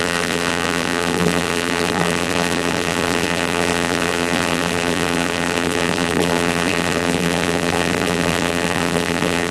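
Mutton cooking in its masala gravy in an aluminium pot, bubbling steadily, with a few light knocks of the wooden stirring spoon against the pot.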